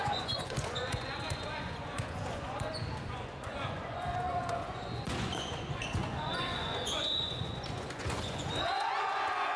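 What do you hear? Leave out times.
Indoor volleyball play: volleyballs being struck and bouncing in scattered sharp knocks, with short high sneaker squeaks on the court floor and players' shouts and chatter throughout.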